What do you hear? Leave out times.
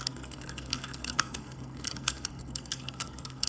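Dry seashells clicking and rattling against one another as a mesh net bag of them is handled.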